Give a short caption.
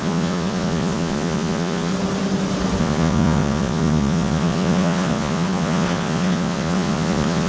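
A steady low machine hum at the ship lift.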